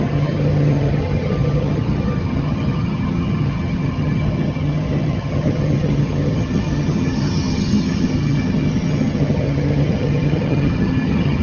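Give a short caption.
InterCity 225 Mark 4 coaches rolling past as the train pulls out of the station: a steady rumble of wheels on rail.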